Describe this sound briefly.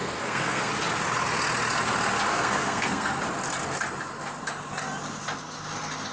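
A motor vehicle's engine running close by.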